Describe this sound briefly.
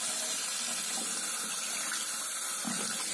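Tap water running steadily into a basin as a turtle's shell is rinsed under it by hand, with a few brief splashes along the way.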